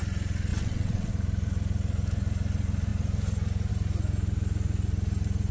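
Tractor diesel engine running steadily at an even speed, a low, rapid chugging that does not rise or fall.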